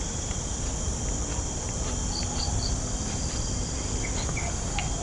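Steady high-pitched insect chorus, cricket-like, with a few short high chirps and some faint light ticks.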